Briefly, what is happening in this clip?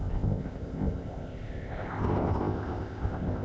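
Strong gusty wind buffeting the phone's microphone.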